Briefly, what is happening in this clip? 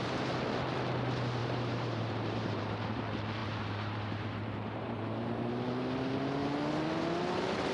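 Motorcycle riding at speed, with loud wind rush on the microphone over the engine.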